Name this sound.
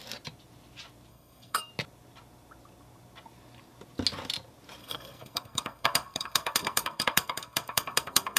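spoon in glass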